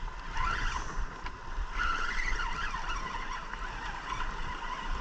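Spinning reel being cranked in against a hooked Arctic char, under steady wind rumble and water noise.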